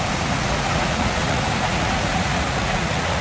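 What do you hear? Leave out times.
Combine harvester running steadily as it harvests corn, with a Fendt tractor and grain cart driving alongside: an even, unbroken engine and machinery noise that neither rises nor falls.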